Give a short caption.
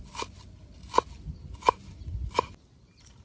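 Heavy cleaver chopping root on a wooden cutting board.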